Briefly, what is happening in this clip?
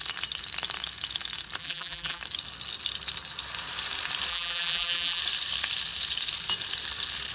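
Ground-beef burger patty frying in hot oil in a nonstick pan.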